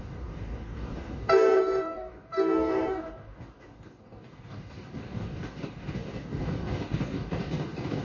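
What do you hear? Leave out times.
New Jersey Transit Multilevel push-pull train sounding two short horn blasts from its cab car as it approaches.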